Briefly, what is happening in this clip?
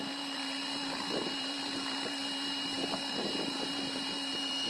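700-size radio-controlled helicopter spooling up.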